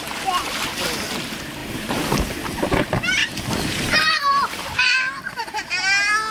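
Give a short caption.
Water splashing in an inflatable water-slide splash pool.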